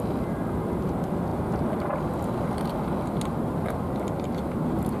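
A cat eating from a dish, with small scattered clicks of chewing over a steady low background rumble.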